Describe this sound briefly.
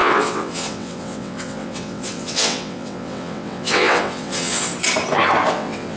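A coiled steel band saw blade springing open.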